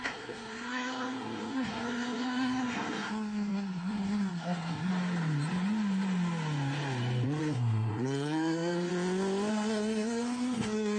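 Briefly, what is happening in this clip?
Renault Clio rally car driven flat out, its engine pitch climbing through each gear and dropping sharply on lifts and downshifts several times.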